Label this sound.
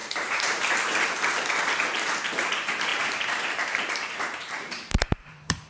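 audience applause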